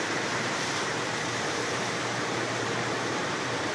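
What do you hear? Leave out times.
Steady rushing noise of a cruise boat under way, the motor's faint even hum under the sound of air and water moving past.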